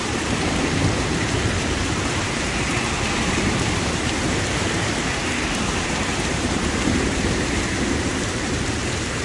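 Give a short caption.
Hail and heavy rain pelting pavement and a flooded parking lot: a steady, dense hiss with no break.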